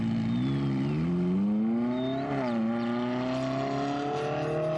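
Ferrari 458 Italia's V8 engine accelerating hard, its pitch climbing, then dropping briefly about two and a half seconds in at a gear change before it climbs again.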